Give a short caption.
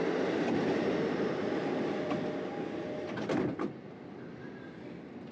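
E233-series electric train heard from inside a motor car, its running noise fading as it slows.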